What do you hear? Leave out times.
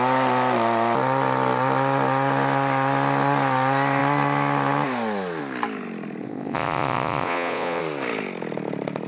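ECHO two-stroke chainsaw running at high revs as it cuts into a large block of wood.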